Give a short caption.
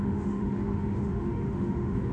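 Steady drone inside the cabin of a Boeing 737 MAX 8 standing at the gate, a low rumble with several steady hums from the aircraft's air and power systems.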